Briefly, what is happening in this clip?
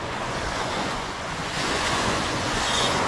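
Small waves breaking and washing up a sandy beach, with wind buffeting the microphone.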